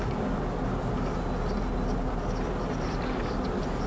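Brass diffuser being threaded by hand into an E61 espresso group head: one light click at the start and a few faint ticks later, over a low steady hum.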